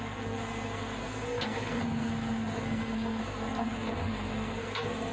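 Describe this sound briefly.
Hyundai Robex 110-7 crawler excavator's diesel engine running steadily under hydraulic load while it digs.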